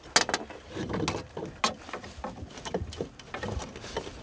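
Sharp metal clicks and rattles from a steel spring-clip muskrat trap being worked by hand, with the loudest click about half a second in.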